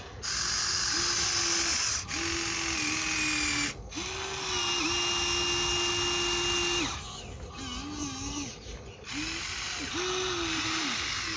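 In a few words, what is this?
RC excavator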